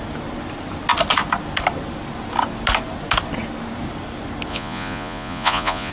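Typing on a computer keyboard: short clusters of key clicks with pauses between them.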